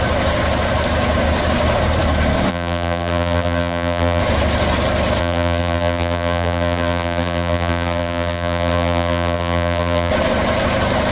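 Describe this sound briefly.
Electric motor driving a puffed-rice extruder through a belt, running steadily with an even hum.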